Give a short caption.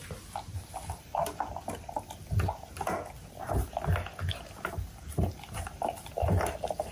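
Labrador retriever eating vegetable puree from a stainless steel bowl: irregular wet licking, lapping and chewing sounds with small clicks and soft knocks.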